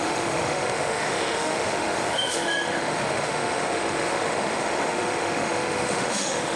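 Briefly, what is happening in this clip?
Steady drone of running machinery.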